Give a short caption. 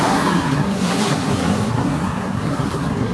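Steady low rushing noise like surf or wind.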